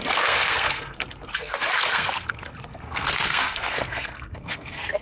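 Hooked speckled trout thrashing and splashing at the water's surface beside the boat, in repeated bursts about a second and a half apart.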